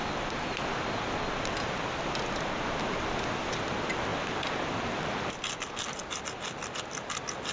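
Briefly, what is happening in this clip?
Wood fire crackling with frequent sharp pops over a steady rushing hiss.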